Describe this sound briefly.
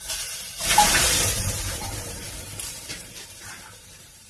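Water thrown from a long-handled ladle onto the hot stones in the heater chamber of a brick bath stove, flashing into steam.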